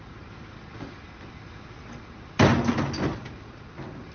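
Landscaping equipment being loaded into a pickup truck's bed: a loud clattering bang a little past halfway that lasts under a second, with lighter knocks about a second in and near the end.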